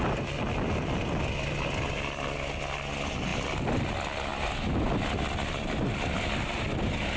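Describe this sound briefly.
Air-ambulance helicopter running with its rotors turning, a steady turbine and rotor sound.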